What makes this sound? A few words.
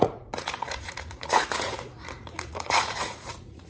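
paper packet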